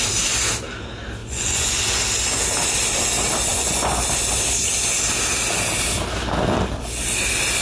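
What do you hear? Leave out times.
Yellow vinyl inflatable fish toy being blown up by mouth.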